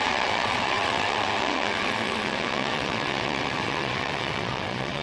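Steady rolling noise of a vintage wooden passenger carriage running along the rails at speed, heard from inside the coach.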